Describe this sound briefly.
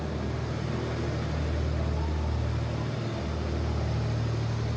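Tractor engine running with a steady low drone, loud and close.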